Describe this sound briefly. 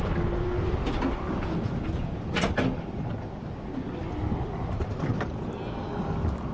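Wind buffeting the microphone over the steady noise of a boat on open water, with a few sharp knocks.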